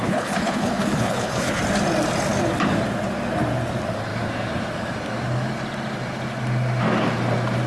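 Engines of WWII-era US Army 6x6 cargo trucks running with a steady low hum. There is a sharp knock about two and a half seconds in and a short burst of noise near the end.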